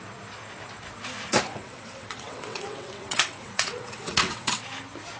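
A handful of sharp knocks and clicks, about five, scattered over a few seconds, the loudest about a second in, over a faint steady background hiss.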